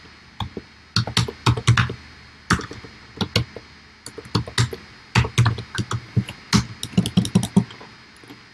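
Typing on a computer keyboard: irregular bursts of key clicks with short pauses between them.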